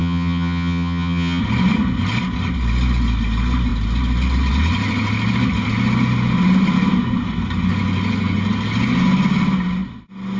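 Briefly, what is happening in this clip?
A factory stock dirt-track race car's engine, heard from inside the cockpit.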